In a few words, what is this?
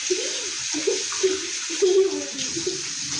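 faucet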